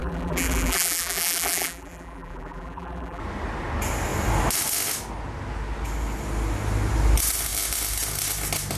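Electric arc welding: three short bursts of crackling, hissing arc on a steel motorcycle frame bracket, each about a second or so long, with pauses between them.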